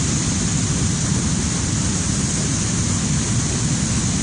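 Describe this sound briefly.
Water pouring over a dam spillway and churning in the whitewater below it: a loud, steady rush.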